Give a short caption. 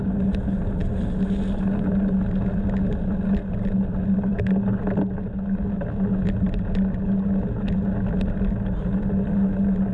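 Gravel bicycle rolling fast over a gravel road, heard from on the bike: a steady rolling rumble and wind on the microphone with a low hum, broken by frequent small rattles and clicks from the bike and stones.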